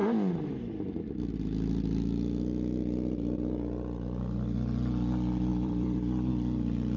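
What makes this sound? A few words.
motorcycle engine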